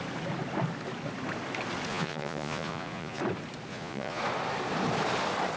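Wind and sea noise on the open deck of a small boat, with a few short knocks and clatters as dive gear is handled.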